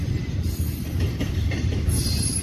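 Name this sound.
freight train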